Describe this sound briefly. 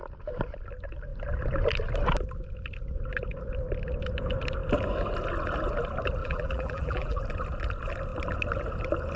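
Underwater sound from a submerged camera.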